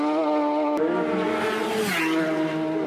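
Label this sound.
motorcycle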